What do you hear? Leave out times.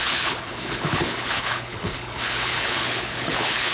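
Hands rubbing over a shirt stretched on an inflated belly.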